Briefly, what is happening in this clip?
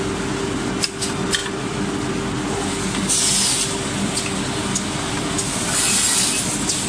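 Automated pine-board drilling and dowel-inserting machine line running, with a steady motor hum and a constant tone.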